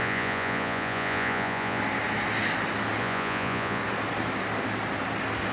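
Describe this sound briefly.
Steady rain falling over the city, an even hiss, with a faint low hum underneath.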